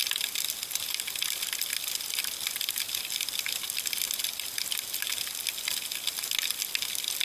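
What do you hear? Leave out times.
Underwater ambience in the shallow surf: a dense, steady crackling of fine clicks.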